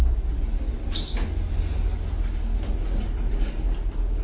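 Stannah passenger lift car travelling upward in its shaft: a steady low rumble and hum of the moving car, with a brief high tone about half a second in and a sharp click near the end.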